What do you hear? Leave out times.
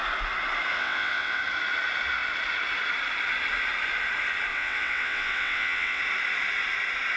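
Steady hissing rush of water past a GoPro's waterproof housing as it is towed underwater on a scallop dredge, with a faint whine drifting slowly in pitch.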